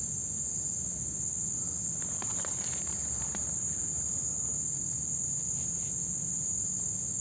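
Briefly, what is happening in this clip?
Steady high-pitched insect chorus, a continuous shrill that never pauses.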